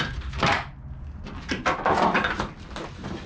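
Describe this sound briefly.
Irregular crunching and scuffing, like footsteps over loose debris, with scattered knocks.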